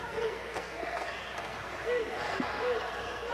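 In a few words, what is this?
basketball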